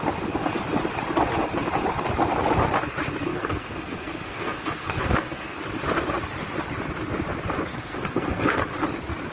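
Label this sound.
street traffic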